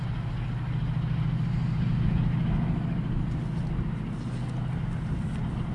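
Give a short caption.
Diesel engine running steadily at a low, even drone.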